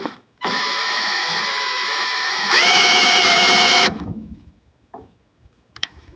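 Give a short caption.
Cordless drill turning the sawmill's blade-height adjustment shaft through a 19 mm socket to raise or lower the saw head. It runs in a string of trigger pulls.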